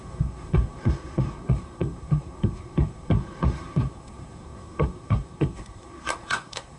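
An archival ink pad dabbed repeatedly onto a rubber stamp on an acrylic block: a run of soft taps, about three a second, with a short pause partway through. A few sharper clicks come near the end.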